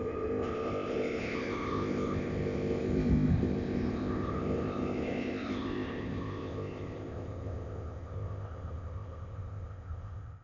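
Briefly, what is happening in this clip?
České dráhy class 650 RegioPanter electric multiple unit passing.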